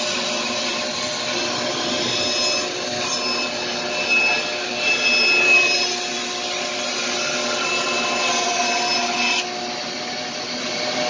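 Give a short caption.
Bandsaw running and cutting a curve through the edge of a wooden window sash, a steady whir of motor and blade with the sound of the cut rising and falling as the piece is fed.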